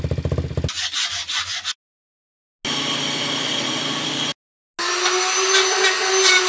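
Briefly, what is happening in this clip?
Short, abruptly cut bursts of woodworking tool noise separated by silent gaps.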